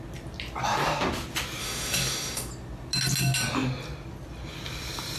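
Metal forks clinking and scraping against ceramic noodle bowls, with one loud clink that rings briefly about three seconds in.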